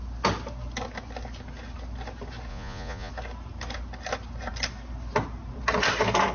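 Scattered clicks and plastic clatter of hand work in an engine bay, where ignition coils are being unclipped and pulled during a spark plug change; one sharp click about half a second in and a cluster of louder rattling near the end.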